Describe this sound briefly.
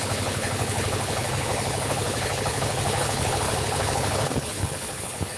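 Engine-driven band sawmill running steadily while its blade saws teak logs into boards.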